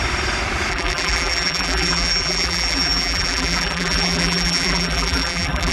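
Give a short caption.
LDH diesel-hydraulic locomotive running as it hauls a freight train slowly past, with wagon wheels rumbling over the track.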